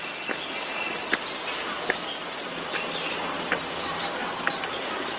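Footsteps at a walking pace, about one step every 0.8 s, over a steady outdoor background with faint chirping.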